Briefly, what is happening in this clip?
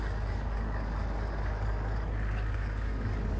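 A farm vehicle's diesel engine running steadily.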